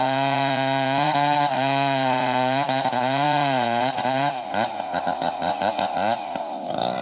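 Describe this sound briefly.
Two-stroke chainsaw cutting into a large log, its engine pitch rising and falling as the chain bites and frees in the wood.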